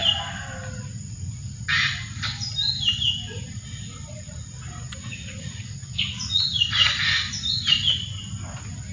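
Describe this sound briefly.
Drongo calling.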